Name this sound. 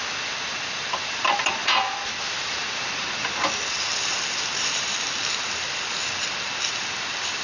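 clicks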